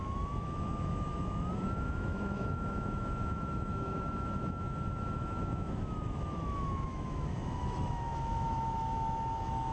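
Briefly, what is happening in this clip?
Electric motor and propeller of an Apprentice S 15e RC trainer plane in flight, a steady high whine over heavy wind rush on the airframe-mounted camera.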